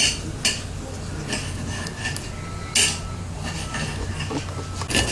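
A few sharp metallic clinks and knocks, the loudest about three seconds in and several more close together near the end, over a steady low hum.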